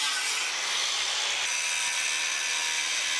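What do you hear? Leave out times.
Angle grinder with an abrasive cut-off wheel running steadily as it cuts through square steel tubing.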